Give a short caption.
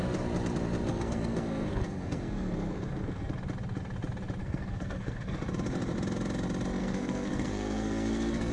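Vespa PX scooter's two-stroke engine running on the move, its pitch rising and falling as it speeds up and eases off.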